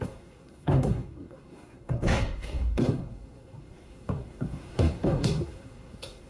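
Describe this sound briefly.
Small plastic water bottle flipped and landing on a wooden table: about half a dozen sharp knocks and thuds, irregularly spaced, as it hits and tumbles.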